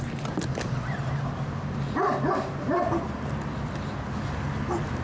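A dog barks twice in quick succession, about one and a half seconds in, over a steady low hum.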